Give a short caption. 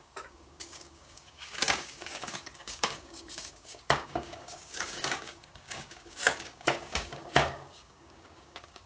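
Cardboard and plastic packaging being handled and pulled off a plastic storage case: scattered crinkles, scrapes and light clicks.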